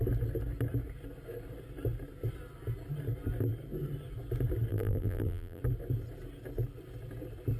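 Wind buffeting a boat-mounted camera and water slapping against the moored hull: a choppy low rumble with irregular knocks and slaps.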